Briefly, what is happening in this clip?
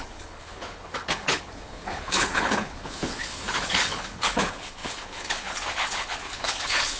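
Kitchen sink tap running and splashing, with dishes clinking.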